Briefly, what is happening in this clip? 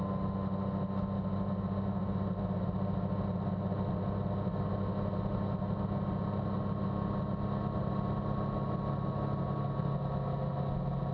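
Motorcycle engine running at a steady cruising speed along with road noise.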